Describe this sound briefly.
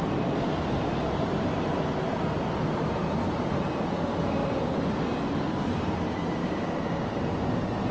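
A steady, even background noise, heaviest in the low end, with no distinct events.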